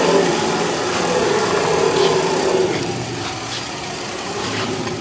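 Large router table's gantry rolling by hand along used 25 mm linear guide rails, the carriage bearing blocks giving a steady rolling whir. About three seconds in the sound drops lower, and it slowly fades as the gantry coasts.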